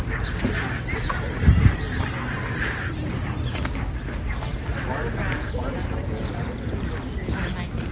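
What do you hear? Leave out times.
Footsteps knocking on a wooden pier's plank deck.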